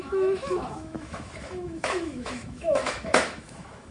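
A child's voice humming wordlessly: one held note at the start, then short sliding notes. Short rustles come in among them, the loudest just over three seconds in.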